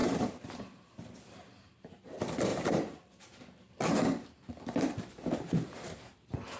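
A cardboard shipping box being opened by hand: tape and cardboard torn, scraped and pulled apart in several short bursts.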